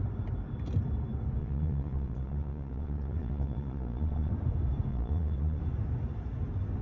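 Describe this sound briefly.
Steady low road rumble inside a car cabin at highway speed, from tyres on the road and wind.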